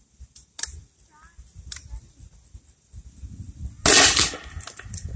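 A break-action 40mm grenade launcher firing a 3D-printed round once, about three and a half seconds in: a single sharp, loud shot. A second crack follows a fraction of a second later.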